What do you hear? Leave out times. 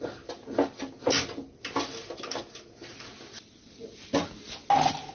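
Metal clanks and clicks of a four-jaw lathe chuck being handled and fitted onto a wood lathe's threaded spindle.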